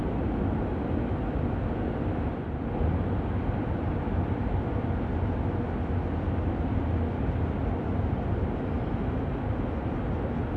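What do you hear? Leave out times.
Double-stack container freight train rumbling steadily as it rolls along the track.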